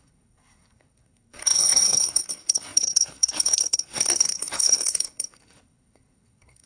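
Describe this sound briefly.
Small chocolate-coated cereal pearls poured into a small ceramic dish.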